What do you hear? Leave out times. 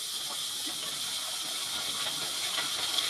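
Horizontal band sawmill blade cutting through a large hardwood log: a steady hiss.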